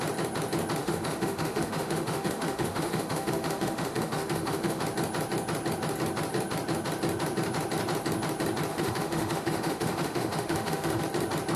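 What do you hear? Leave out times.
CNY portable computerized embroidery machine stitching a design: a rapid, steady patter of needle strokes as the embroidery unit moves the hoop. After repair of a no-power fault, it runs very smoothly.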